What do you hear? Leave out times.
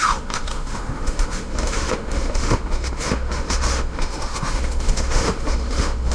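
Close-miked biting and chewing of packed shaved ice: a continuous stream of crisp crunches and crackles over a steady low hum.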